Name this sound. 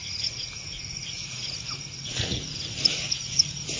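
cricket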